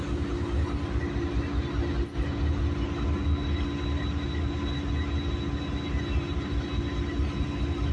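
Diesel locomotive engine running steadily: a low rumble under a steady hum.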